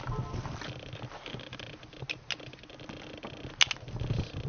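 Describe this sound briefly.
Footsteps on grass and the rustle and handling noise of a handheld camera.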